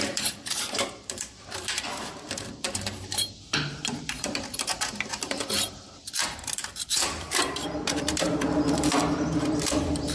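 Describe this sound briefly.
A hand scraper scraping and clicking against a wooden swiftlet nesting plank, prying and cleaning off the remains of a harvested swiftlet nest in rapid, uneven strokes.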